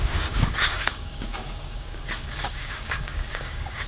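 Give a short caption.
Paper handling.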